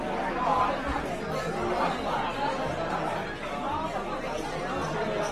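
Pub chatter: several men's voices talking over one another in overlapping conversation.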